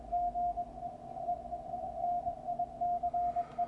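A Morse code (CW) signal on the 20-meter amateur band, heard through a ham radio receiver as a tone of about 700 Hz keyed on and off in dots and dashes over faint band noise.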